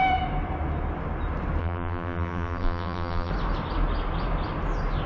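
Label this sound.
train horn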